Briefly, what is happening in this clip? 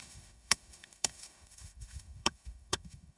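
Machete blade chopping into hard, dry, cracked rice-field soil.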